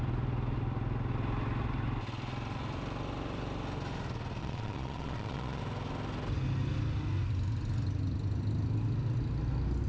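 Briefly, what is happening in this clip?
Small commuter motorcycle's engine running while being ridden.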